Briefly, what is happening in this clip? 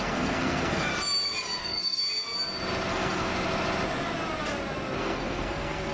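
ÖBB class 2068 diesel-hydraulic shunting locomotive moving a rake of coaches slowly along the platform.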